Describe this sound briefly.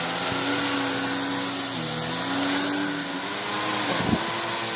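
Bissell upright vacuum cleaner running on carpet, a steady motor hum with a high whine.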